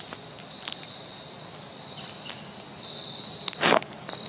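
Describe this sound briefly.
Steady, high-pitched chorus of insects with a gentle pulse.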